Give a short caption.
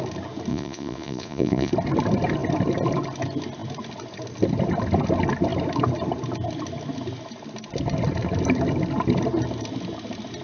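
A scuba diver breathing through a regulator, heard underwater.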